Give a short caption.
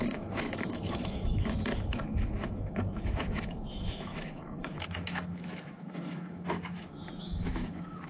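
Small clicks and taps of hands handling a metal fastener and bracket under a motorcycle's rear subframe, with a few faint bird chirps in the background.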